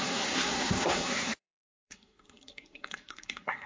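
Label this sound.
water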